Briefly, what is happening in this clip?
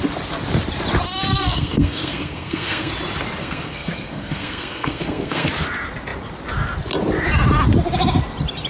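A lamb bleating several short times.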